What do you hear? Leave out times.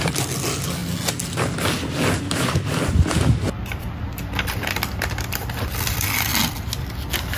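Kitchen utensils scraping and rubbing, with scattered sharp knocks and clicks throughout.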